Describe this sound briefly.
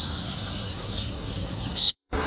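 Small birds chirping.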